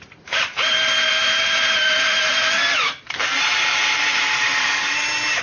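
Cordless drill spinning a Scotch-Brite abrasive against the head of a rusty bolt held in a vise, cleaning off surface rust: a short blip, then two steady runs of about two seconds each, the first winding down in pitch as it stops.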